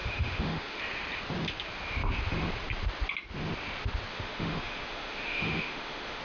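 Irregular light knocks and a few sharp clicks from hands, tools and the camera being handled over the engine bay, over a steady faint hiss.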